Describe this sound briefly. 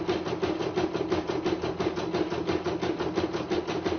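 CNY E900 portable embroidery machine stitching a design at speed, its needle going in a rapid, even rhythm.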